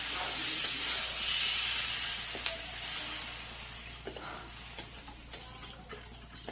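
Water poured into a wok of hot oil and fried garlic, shallots and lemongrass, sizzling and hissing, then fading over several seconds as the water cools the pan. A few short clicks sound partway through.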